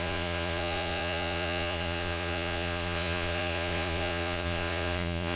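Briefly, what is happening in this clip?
Radio-controlled scale Liebherr 944 excavator's electric motors and hydraulic pump running with a steady whine and hum as it tracks off the low-loader.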